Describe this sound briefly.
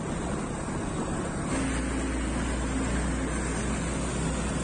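Motorcycle riding at road speed: a steady engine hum mixed with wind rushing over the microphone.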